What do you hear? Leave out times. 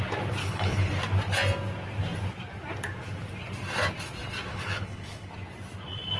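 Irregular small clicks and scrapes of a small tester screwdriver turning the screws of a plastic wire terminal block on a ceiling fan motor, with the wires being handled, over a faint low steady hum.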